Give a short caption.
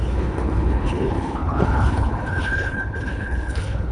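A siren wailing.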